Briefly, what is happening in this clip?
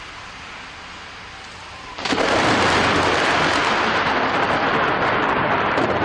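Thunderstorm: a low hiss.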